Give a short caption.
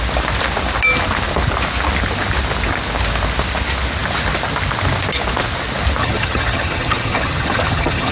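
Fish soup boiling in a large pot, a steady fizzing bubble with many small pops.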